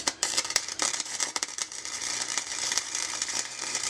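MIG welding arc crackling as the wire-feed gun lays a bead on steel scrap engine parts. A few short stuttering starts, then one steady run of about three seconds that cuts off abruptly when the trigger is released.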